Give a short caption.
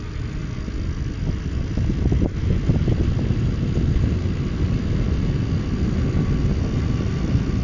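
Wind buffeting the microphone of a camera mounted on a moving bicycle.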